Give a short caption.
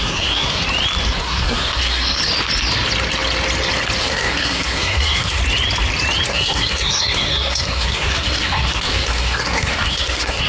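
A small woodland stream trickling and running steadily.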